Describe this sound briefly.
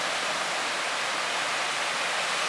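Surf washing onto a sandy beach: a steady, even hiss of breaking waves with no pauses.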